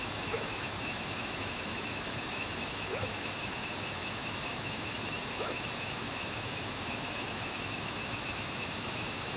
桃米里, 埔里鎮 Puli Township - Night hamlet
Night hamlet, Insects sounds, Dogs barking, Frogs chirping, The sound of water streams
Zoom H2n MS+XY